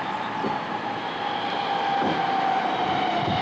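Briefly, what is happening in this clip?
Berlin S-Bahn class 480 electric train approaching, its traction motor whine falling slowly in pitch as it slows.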